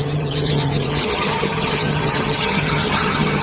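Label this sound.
shower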